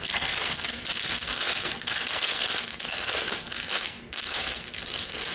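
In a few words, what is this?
plastic bag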